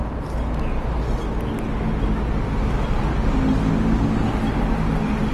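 Road traffic with a vehicle engine running steadily: a constant low rumble, and an engine hum that grows stronger about two seconds in.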